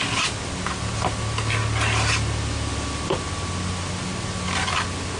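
A brush working glue and modeling paste onto a collage printing plate: a few short scratchy rubbing strokes and two small clicks, over a steady low hum from the tape.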